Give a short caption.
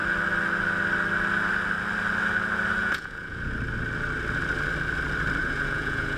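Powered parachute's engine and propeller running steadily at cruise power, a loud drone with a strong high whine.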